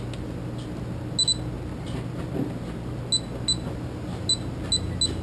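Futaba T10CAP radio-control transmitter giving short high key-press beeps as its menu buttons are worked: a quick double beep about a second in, then six single beeps spaced a third to half a second apart near the end.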